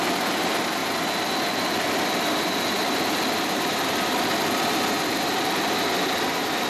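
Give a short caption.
Helicopter engine and rotors running steadily in cruising flight, heard inside the cabin as a loud, even roar with a faint steady high whine.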